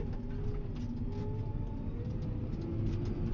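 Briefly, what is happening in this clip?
Heavy farm machinery engine running steadily under load.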